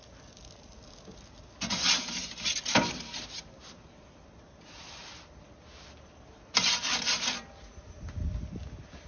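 Perforated metal pizza peel scraping across the oven's stone as the pizza is slid out and then back in. There are two scrapes, about two seconds in and about seven seconds in, with a sharp knock during the first.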